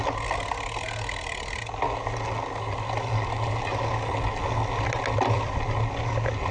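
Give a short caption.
Cyclocross bike being ridden over rough ground.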